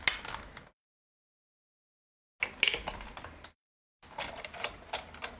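Hand-cranked Sizzix die-cutting machine rolling a plate-and-die sandwich through its rollers to cut cardstock, with clicking and creaking from the crank and plates. It comes in three spells of about a second each.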